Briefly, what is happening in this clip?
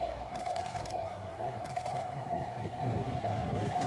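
An Aoimori Railway 701 series electric train running past on its arrival at a station.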